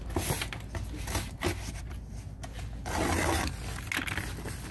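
Box cutter slicing through packing tape on a cardboard box, with cardboard scraping and a few sharp taps as the box is handled.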